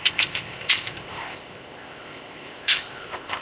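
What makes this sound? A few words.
pistol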